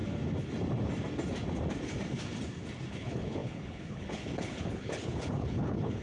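Passenger train coach running along the track, heard from its open doorway: a steady rumble with scattered clacks of the wheels over rail joints.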